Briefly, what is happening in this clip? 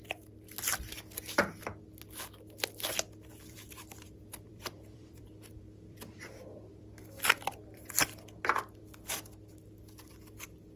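Slime squeezed, pulled out of tubs and stretched by hand: scattered crunchy, sticky popping clicks come in clusters with quiet gaps between. A faint steady hum lies underneath.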